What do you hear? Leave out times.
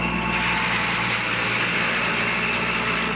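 Green corn stalk crusher running at full speed: a loud, steady machine din with a high, constant whine from its spinning cutter and blower.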